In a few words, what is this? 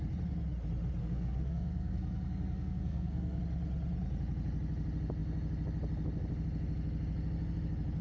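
motorcycle engine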